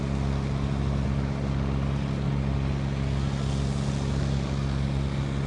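An engine running steadily close by, a constant low drone with no change in speed, with a brief swell of hiss about three and a half seconds in.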